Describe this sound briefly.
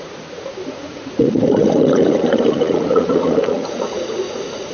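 Scuba diver breathing through a regulator underwater.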